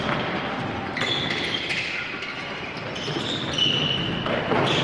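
Futsal on a wooden gym floor: players' shoes squeaking in short high squeaks several times, among the thuds of the ball being kicked and bouncing.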